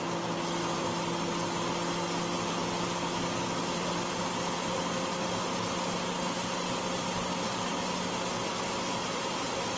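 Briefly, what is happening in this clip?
A few clicks as the blender jar is seated on its base.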